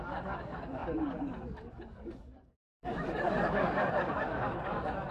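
Many voices chattering and laughing together, like a crowd, cutting out abruptly for a moment about two and a half seconds in before resuming.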